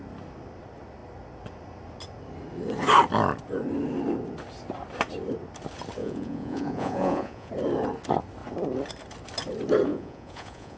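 A bobcat caught in a foothold trap growling in a run of rough bursts, the loudest about two and a half seconds in, with a few sharp clicks among them: the defensive growls of a trapped wild cat.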